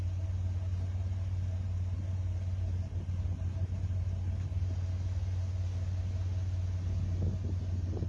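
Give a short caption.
Air-ride suspension on a bagged 2000 Chevy S10 Xtreme being worked from the switches.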